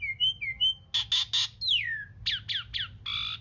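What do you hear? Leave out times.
Asian pied myna singing: a long, fast run of whistles and chirps mixed with harsh, squawky notes, broken by only brief gaps.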